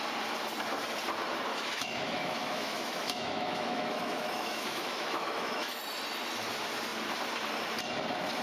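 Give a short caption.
A 16 kJ CNC die-forging hammer striking glowing steel blanks in the die to forge diagonal pliers.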